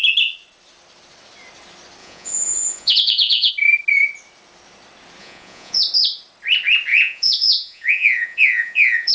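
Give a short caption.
Red-billed leiothrix (Pekin robin, the 'Chinese nightingale' cage bird) singing.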